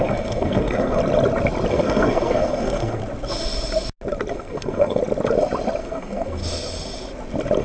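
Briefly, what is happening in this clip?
Scuba diver breathing through a regulator underwater.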